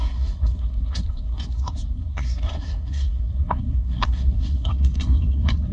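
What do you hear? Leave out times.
Close-up chewing of a mouthful of steak, rice and beans, with scattered small wet clicks and faint taps of a plastic fork in the bowl, over a low steady hum.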